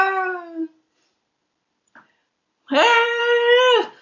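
A woman's voice wailing long, held open-mouthed vowels: one note that fades out just under a second in, then after a pause a second, higher note from about three seconds in that cuts off at the end.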